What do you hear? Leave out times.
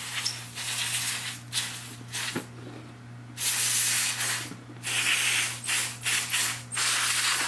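Aerosol can of WD-40 Specialist quick-drying contact cleaner spraying through its straw in several bursts.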